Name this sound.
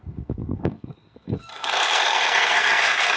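toy car motor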